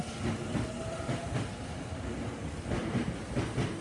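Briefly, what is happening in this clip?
Tokyo Metro 10000-series electric train pulling away from the platform. Its traction motors whine, rising in pitch in several steps as it gathers speed, and its wheels clatter over the rail joints.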